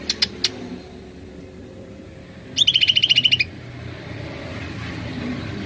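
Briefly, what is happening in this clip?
Greater green leafbird (cucak ijo) calling: a short call.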